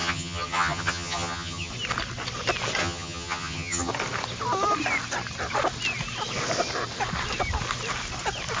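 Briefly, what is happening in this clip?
A flock of free-range chickens clucking and calling, many short overlapping calls throughout.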